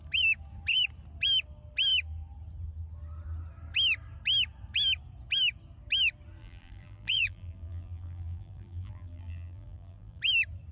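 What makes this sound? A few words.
gosling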